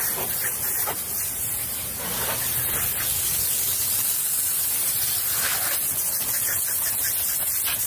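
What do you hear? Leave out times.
Steady hiss of a jet of water from a hose nozzle spraying onto a car's wheel and tyre and the concrete beneath.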